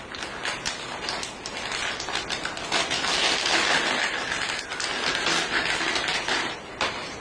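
Crinkling of a clear plastic packet being handled and opened by hand, a dense run of small crackles, loudest midway, with one sharper click near the end.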